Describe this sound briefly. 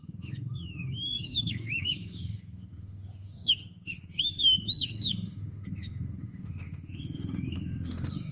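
Oriental magpie-robin singing.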